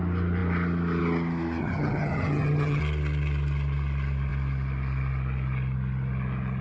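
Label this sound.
aircraft engine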